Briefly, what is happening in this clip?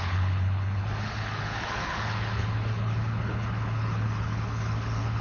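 A large engine running with a low, steady rumble. Its speed steps up and down several times.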